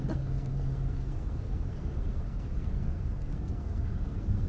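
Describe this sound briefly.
Street traffic rumbling steadily.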